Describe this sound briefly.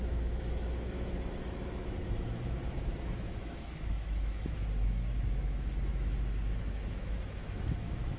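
Passenger car driving slowly along a rough dirt forest track: a steady low engine and tyre rumble, with the engine note rising and falling as the throttle changes.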